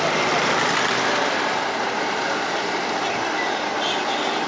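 Steady street traffic noise from motorbikes and cars moving across an open square, with a short knock about half a second in.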